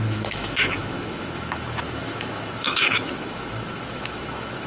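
Sharp metallic clicks and clinks of a small screwdriver against the steel frame of a Beretta 92FS pistol, as the hammer spring cap is pressed and its retaining pin worked at. A few clicks come about half a second in and a louder cluster around three seconds in.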